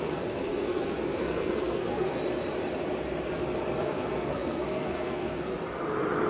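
Steady mechanical hum of radio-controlled model construction machines running. About six seconds in, a louder hum with higher held tones takes over.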